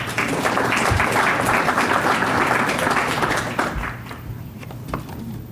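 Audience clapping, building quickly, then dying away after about four seconds.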